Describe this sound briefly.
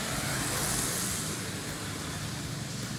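Road traffic noise: a steady rumble of cars on a city street.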